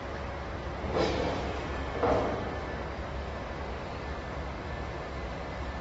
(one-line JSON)
{"title": "Binckhorst Harbour, Saturnusstraat", "date": "2011-11-24 15:00:00", "description": "Metal thrown into truck. harbour ambience.", "latitude": "52.07", "longitude": "4.35", "altitude": "2", "timezone": "Europe/Amsterdam"}